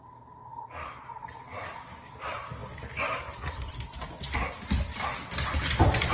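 Dog's claws clicking and paws padding on a ceramic tile floor in quick, uneven steps, growing louder as the dog comes close, with a few heavier thumps near the end.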